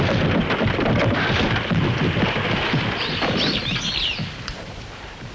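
A thunder-like crash effect with a noisy rumble that fades away over about four seconds. Then several birds chirp, starting about three and a half seconds in.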